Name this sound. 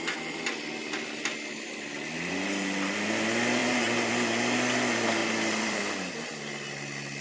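backhoe loader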